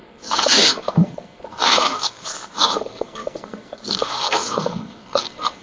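Handling noise of a black fabric suitcase being lifted and moved close to the microphone: irregular rustling and scuffing with a few sharp knocks, loudest about half a second in.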